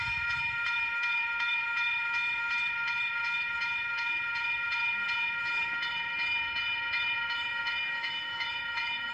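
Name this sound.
crossing bell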